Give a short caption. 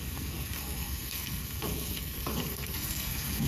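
Bacon strips sizzling in a frying pan, with scattered crackling pops and a spatula turning them.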